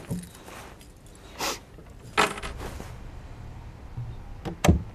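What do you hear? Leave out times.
Scattered sharp clicks and knocks, about a dozen at irregular intervals, from a front door and a suitcase being handled as someone comes in, with a jangle of keys.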